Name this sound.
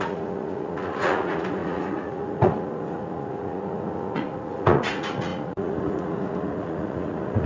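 coals on pot lid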